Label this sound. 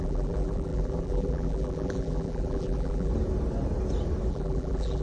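tennis rally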